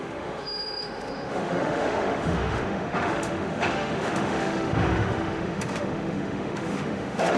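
Steel tie wire being twisted tight with a hand tool to lash an engine to a wooden pallet: a steady scraping and grinding of wire and metal, with a couple of dull bumps and a sharp, loud clank near the end.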